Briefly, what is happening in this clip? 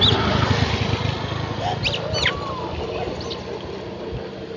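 A motorcycle passing on the road.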